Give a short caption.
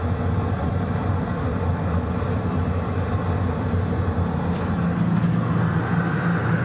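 Steam boiler running: a steady low mechanical hum from the firing burner and its fan.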